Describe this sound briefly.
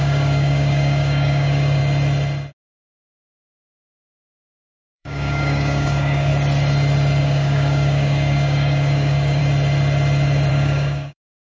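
Soil-sampling drill rig's engine running steadily with mechanical noise, heard in four separate stretches cut apart by silent gaps; in the later stretches a strong steady low hum sits under the noise.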